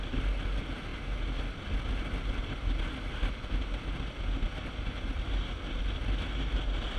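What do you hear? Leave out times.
Kawasaki Ninja 650 riding along at steady street speed: steady wind rush on the microphone over the low drone of the engine and the tyres on the road.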